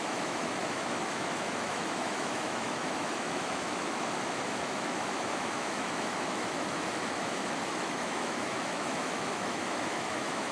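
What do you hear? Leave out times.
River rapids rushing over rocks: a steady, unbroken rush of white water.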